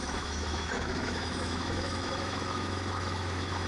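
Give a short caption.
Adventure motorcycle engine running steadily while riding a muddy gravel track.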